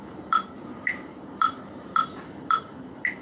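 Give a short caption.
Metronome clicking steadily at 110 beats per minute.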